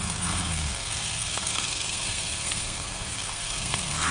Recorded on foot with a Marantz PMD661 and a pair of DPA4060s mounted to a home made stereo bar/pistol grip
TX, USA